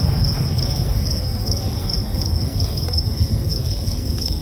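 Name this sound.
insects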